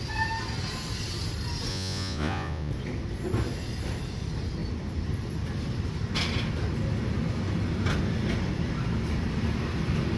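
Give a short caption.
A train running along the rails with a steady rumble of wheels, many sharp clicks as the wheels cross rail joints, and short wheel squeals scattered through it.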